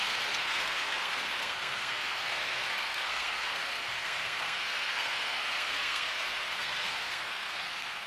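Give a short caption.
Model train running on the layout's track.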